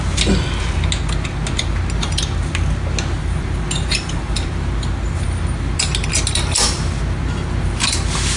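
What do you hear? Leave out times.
Hydraulic bottle jack being pumped with its steel handle to lift a heavy safe door. A few scattered clicks and handling knocks come first.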